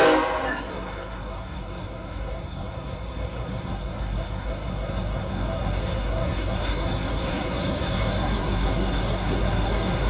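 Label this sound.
locomotive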